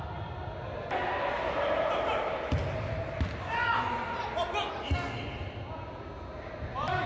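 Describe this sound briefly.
Players shouting and calling to one another during an indoor soccer match, echoing in a large hall, with several sharp thuds of the ball being kicked.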